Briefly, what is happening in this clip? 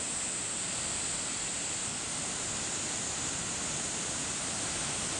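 Steady rushing noise of a tall waterfall, about a 50 m drop, pouring into its plunge pool and heard across the gorge. A steady high hiss lies over it.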